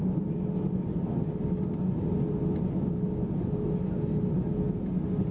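Airbus A320 cabin noise while taxiing: steady hum of the CFM56 engines over the wing, with a constant low drone and a couple of held tones.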